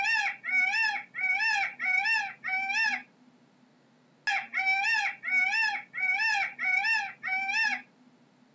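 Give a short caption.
Peacock (Indian peafowl) calling.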